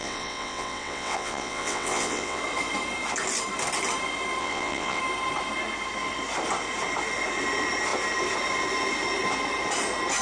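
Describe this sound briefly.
A train running through the station on rails, its wheels squealing in steady high tones and clicking over rail joints.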